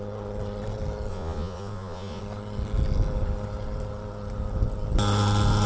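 Portable thermal fogging machine running, a steady pitched engine drone as it blows out disinfectant fog; it becomes louder and brighter about four and a half seconds in. A brief low rumble about halfway through.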